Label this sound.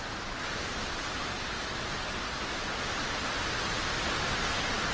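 rain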